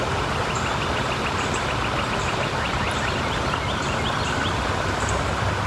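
Riverside outdoor ambience: a steady low hiss with faint, rapid high-pitched chirping running through it.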